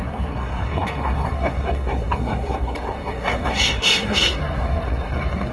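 Chickens clucking in a steady run of short repeated calls, with a few louder, higher calls about three and a half to four and a half seconds in.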